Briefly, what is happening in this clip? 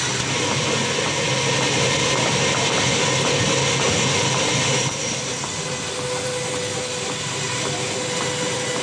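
Sawmill band saw running and cutting lengthwise through a large log as it is pushed along the table by hand.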